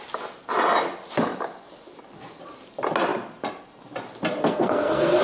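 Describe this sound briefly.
Metal pipe clamps knock and clink as they are handled on a wooden tabletop.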